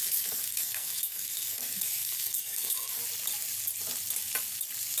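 Sliced onions with garlic cloves and whole spices sizzling in hot oil in a kadhai, stirred with a spatula that scrapes and clicks against the pan again and again. The onions are freshly added and just starting to fry.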